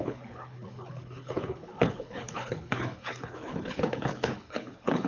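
Cardboard trading-card shipping case being opened by hand: flaps scraping and rubbing, with a run of sharp knocks and taps, over a faint steady low hum.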